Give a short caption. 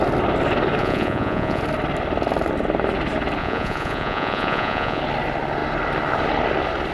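Military helicopter flying past.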